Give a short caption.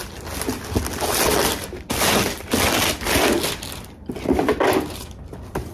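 Plastic mailer bag crinkling and rustling in irregular bursts as it is handled and a box is pulled out of it.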